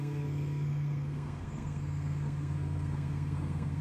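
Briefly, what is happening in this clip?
Duramax diesel with a single-turbo setup, heard from inside the cab while pulling a fully loaded three-car wedge trailer: the engine drones under load while a high turbo whistle climbs as the turbo spools. The whistle drops back and climbs again several times.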